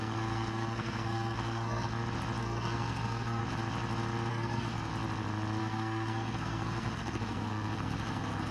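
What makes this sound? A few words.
outboard motor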